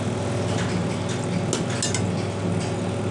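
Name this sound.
spoon and pot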